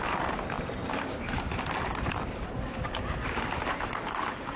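Mussel shells clattering and clicking against each other and against plastic as they are tipped out of a plastic bucket onto a plastic tray. There are denser rushes of shells at the start and again about four seconds in.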